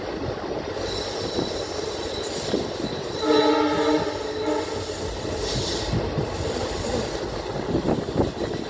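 Passenger train running on the rails with steady wheel and coach noise, and a blast of the EMD WDP-4D diesel locomotive's horn about three and a half seconds in, lasting under a second.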